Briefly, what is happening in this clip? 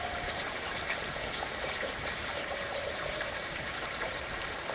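Steady outdoor background hiss, even and without rhythm.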